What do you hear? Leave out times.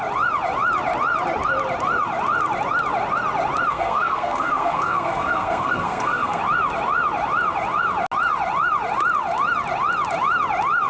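Fire engine siren in a fast yelp.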